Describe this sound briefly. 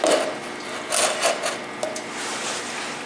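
Plastic bottles being picked up and set down on a wooden workbench: a handful of knocks and light clatters.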